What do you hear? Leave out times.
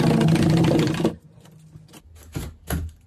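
An old paintbrush whisked fast back and forth over a bare, scratched-up wall, the bristles striking it in a rapid run of dry ticks as the dust is swept off.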